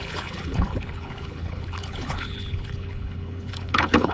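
Kayak paddle strokes dipping and splashing in shallow floodwater, with water lapping at the hull and wind rumbling on the microphone; a couple of louder splashes come near the end.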